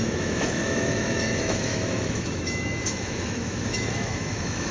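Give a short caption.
Romanian CFR passenger train coaches rolling past close by: a steady, loud rumble of wheels on rail, with brief high squeals now and then.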